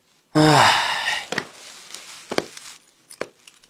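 A woman's muffled hum through duct tape over her mouth: one short sound, falling in pitch, about half a second in, followed by a few faint clicks and rustles.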